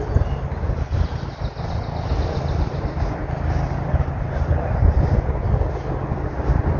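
Low, uneven outdoor rumble: wind buffeting the microphone.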